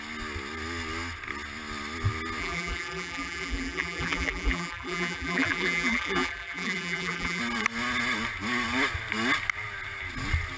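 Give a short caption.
Dirt bike engine at race pace, its pitch rising and falling over and over as the throttle is opened and shut through tight turns on a woods trail.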